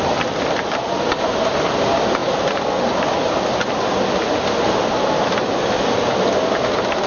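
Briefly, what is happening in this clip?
Heavy downpour of large raindrops, a dense steady rush of rain.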